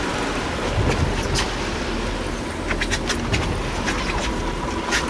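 Fishing boat's outboard motor running under way, with wind and water noise, and a few sharp clicks scattered through.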